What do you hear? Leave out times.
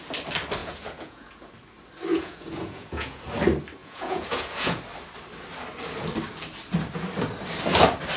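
Cardboard box being lifted and slid up off a computer case packed in styrofoam end caps: irregular scraping and rubbing of cardboard and foam.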